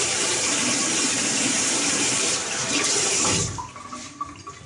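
Water running from a bathroom sink tap while the face is wetted under it; the flow stops about three and a half seconds in.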